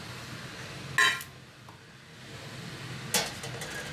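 Stainless steel bowl being set down into a perforated steel steamer tray: a sharp metal clank with a brief ring about a second in, then a lighter metal-on-metal clatter a little after three seconds.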